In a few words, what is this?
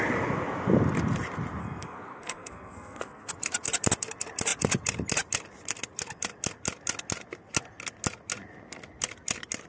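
clicking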